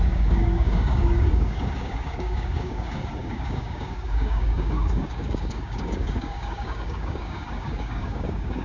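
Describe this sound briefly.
Komatsu crawler bulldozer's diesel engine running under load as its blade pushes soil, with its tracks rattling.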